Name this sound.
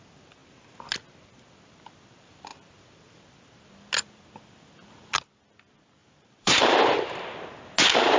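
shotgun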